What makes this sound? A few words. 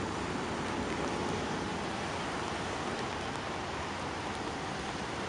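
jet airliner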